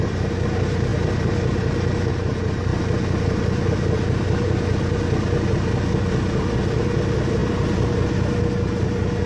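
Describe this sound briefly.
Steady drone of a roll-on/roll-off ferry's engines and machinery, with a constant hum tone over a rumble.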